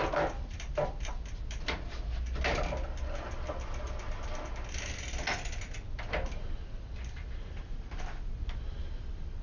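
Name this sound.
bicycle hub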